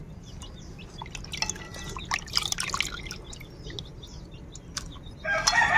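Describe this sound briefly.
Hands rubbing and washing small fish in a metal bowl of water: wet splashing and squelching with irregular clicks.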